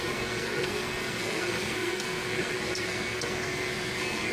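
A steady kitchen hum with a rushing noise and one constant low tone, with a few light clicks of wooden chopsticks against a stainless steel pot as they stir greens in boiling water.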